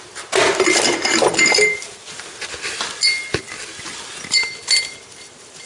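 Glass jar clinking and scraping against stones: a dense rattle of knocks in the first two seconds, then a few single clinks, some leaving a brief glassy ring.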